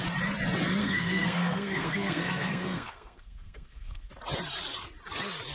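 String trimmer running steady at full throttle while edging, then let off to a low idle about halfway through, and revved back up to full speed near the end.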